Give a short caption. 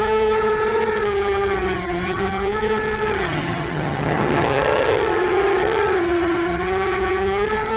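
ImmersionRC Vortex 250 Pro racing quadcopter's four brushless motors and propellers whining loudly, heard close from the quad itself. The pitch rises and falls constantly with the throttle through hard turns.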